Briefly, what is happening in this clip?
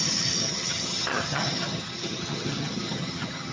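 Hornby J94 OO gauge model tank locomotive running along the track hauling box wagons: a steady motor whir and wheel rumble, with a few sharp clicks.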